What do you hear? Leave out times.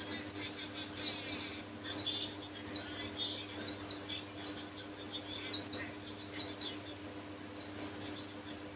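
Baby chicks peeping.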